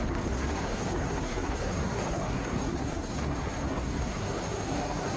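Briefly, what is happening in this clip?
Turbine tour helicopter running on the helipad close by: steady rotor noise with a thin, high turbine whine held over it.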